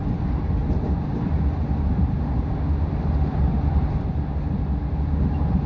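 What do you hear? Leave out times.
Busan Metro Line 4 rubber-tyred light-metro train running through a tunnel, heard from on board: a steady low rumble of the tyres on the concrete guideway with a faint steady higher tone over it.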